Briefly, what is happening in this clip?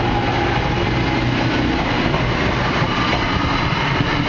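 NJ Transit Arrow III electric multiple-unit train accelerating away past the platform, its wheels running loudly over the rails, with a faint electric motor whine climbing slowly in pitch.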